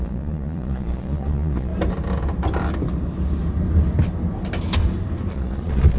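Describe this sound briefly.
Scania P truck's diesel engine idling steadily, heard from inside the cab.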